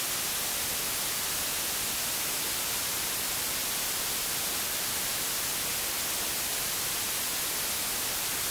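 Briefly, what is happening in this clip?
Loud, steady static hiss, strongest in the high end, with no other sound coming through: noise on the recording's audio track rather than sound from the pitch.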